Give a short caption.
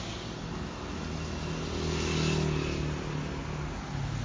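Highway traffic on a wet road: coaches and trucks going by with a low engine hum and tyres hissing on the wet asphalt.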